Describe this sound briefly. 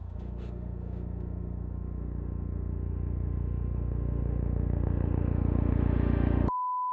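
Helicopter flying in, its low rotor thudding growing steadily louder.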